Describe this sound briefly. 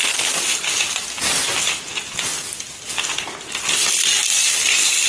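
Plastic bubble wrap crinkling and rustling as it is pulled off a cardboard box.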